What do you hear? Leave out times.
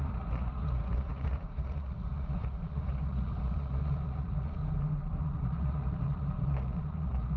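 Wind rushing over a bike-mounted action camera's microphone during a fast road-bike descent, with steady road rumble.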